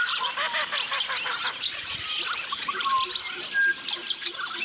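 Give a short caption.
A dense chorus of many birds calling.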